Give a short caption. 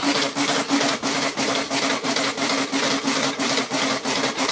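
Dog treadmill running fast with a steady hum and rubbing noise, while a dog's paws strike the running surface in a quick, even rhythm as it sprints.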